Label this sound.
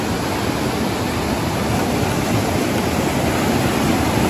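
stream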